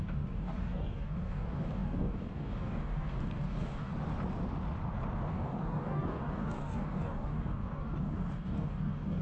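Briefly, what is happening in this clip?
Steady rumble of wind and road traffic heard from a moving bicycle.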